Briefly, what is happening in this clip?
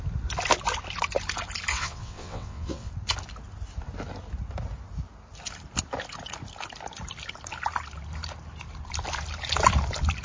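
Water sloshing and trickling, broken by many irregular sharp splashes and knocks, as in food preparation with water in a basin.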